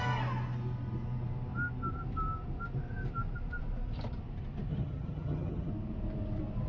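A steady low rumble with a short whistled tune of about seven quick notes, about two seconds in, in the break between two songs.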